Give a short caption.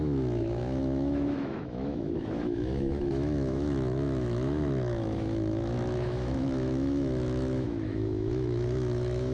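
Pit bike engine revving hard and dropping back again and again.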